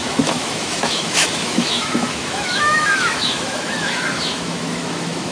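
A few sharp clicks and knocks in the first couple of seconds as a screwdriver and starter-motor parts are handled. Behind them a high chirp repeats about once a second, and a bird calls once about halfway.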